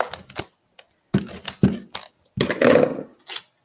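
Hands handling cut pieces of paper and cardstock on a tabletop: a few soft taps and rustles, with one louder thump and rustle about three seconds in.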